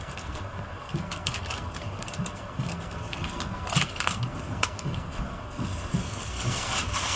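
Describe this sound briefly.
Inside the cabin of a Renfe AVE S-102 (Talgo 350) high-speed train running on the rails.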